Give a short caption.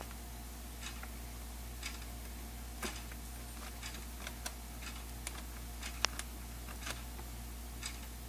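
A pet crab picking at a piece of banana, its claws making small, irregular clicks and taps, a few of them sharper, over a steady low hum.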